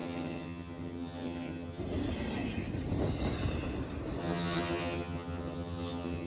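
Full-size train's cars rolling past with a steady rumble and clatter of wheels on rail, fading away near the end.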